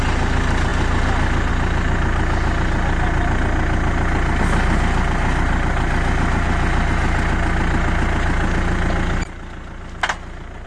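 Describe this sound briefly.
A farm tractor's engine running steadily close by, pulling a four-row corn planter.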